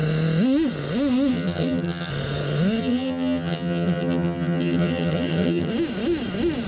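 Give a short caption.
Onboard sound of an HPI Trophy Buggy's 3.5 cc nitro engine at high revs.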